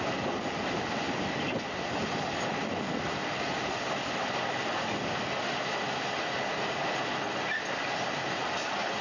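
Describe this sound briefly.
A rail-mounted track-maintenance work train, its digging and conveyor machinery running, moving slowly along the track. The sound is a steady mechanical din with a faint steady high tone and a few light knocks.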